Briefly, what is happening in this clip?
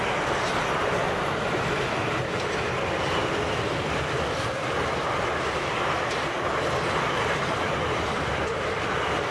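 Container wagons of a long intermodal freight train rolling past at speed: a steady din of steel wheels on rail, with faint clicks over the rail joints.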